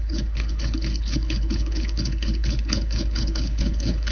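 A hand screwdriver driving a small countersunk steel screw into a drone frame: faint, rapid, even ticking and scraping.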